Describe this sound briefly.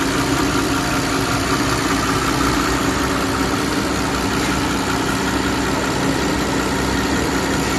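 Mercedes-Maybach S-Class twin-turbocharged 6.0-litre V12 petrol engine idling steadily with an even hum, heard up close in the open engine bay.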